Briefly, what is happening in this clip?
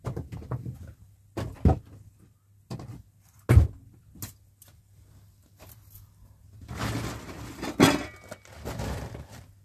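Irregular knocks, thuds and clatter of objects being handled.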